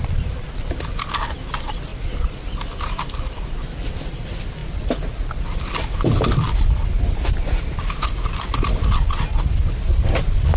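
Fingers scraping seeds out of a small hollowed seed squash, with irregular small clicks and taps as seeds and the rind knock and drop onto the sack below. A steady low rumble runs underneath.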